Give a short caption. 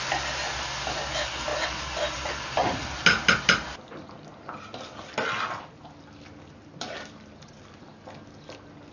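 Aluminium cooking pot on a gas burner.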